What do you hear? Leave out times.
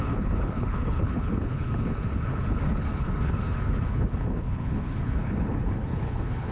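Motorcycle riding along a city road: steady, unbroken engine, tyre and wind noise, with faint whining tones from other traffic drifting in and out.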